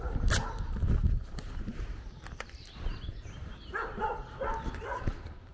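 A dog barking in short bursts, once near the start and again in a run of barks about four seconds in, with a single sharp click about half a second in.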